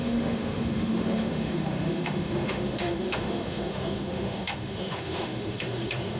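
Chopped onions and tomatoes sizzling on a large flat tawa griddle while a metal spatula stirs them, scraping and clinking sharply against the griddle many times from about a second in.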